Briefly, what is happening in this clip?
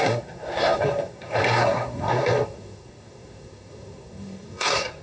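Kitchen clatter: a sharp knock.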